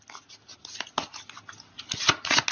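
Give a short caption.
Tarot cards being handled and shuffled.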